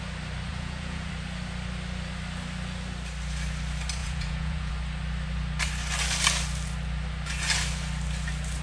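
Rake scraping and dragging through loose gravel: a few short scratchy strokes in the second half, over a steady low hum.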